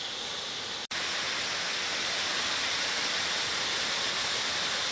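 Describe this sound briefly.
Steady rush of Kondalilla Falls and its creek running in heavy flow after a week of rain.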